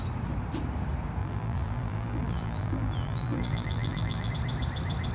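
Outdoor insect and bird sounds: a steady high insect drone, two short rising bird chirps about halfway through, then a fast, even trill of crickets starting past the middle.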